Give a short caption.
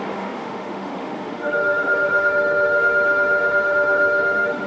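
Fukuoka City Subway 1000-series electric train heard from on board: steady whining tones from its VVVF inverter and traction motors over the running noise.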